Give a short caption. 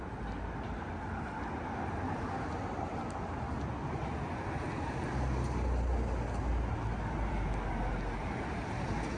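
Steady city traffic noise.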